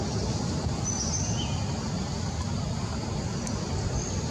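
Steady low rumble of wind buffeting the microphone outdoors, with a few brief high chirps from birds, one about a second in and another near the end.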